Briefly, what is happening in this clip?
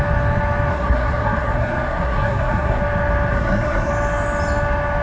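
A steady mechanical hum made of several fixed tones, with an uneven low rumble beneath it.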